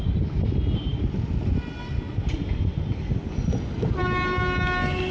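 Train horn sounding one steady note for about a second near the end, after a fainter short toot about two seconds in, with wind buffeting the microphone throughout.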